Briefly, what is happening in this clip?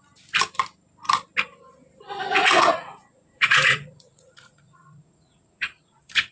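Caged Javan myna (jalak kebo) chattering: scattered short sharp clicks and notes.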